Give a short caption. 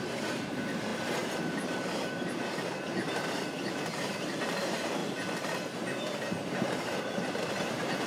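BNSF intermodal freight train rolling past at speed: a steady rumble of wheels on rail with repeated clickety-clack and a thin, steady high-pitched wheel squeal.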